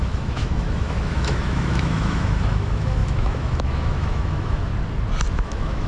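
City street traffic noise: a steady rumble of passing vehicles, with a few sharp clicks scattered through it.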